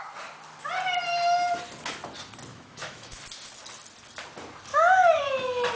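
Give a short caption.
Small pet dogs, a papillon and a shih tzu, yipping and whining with excitement at their owner's return.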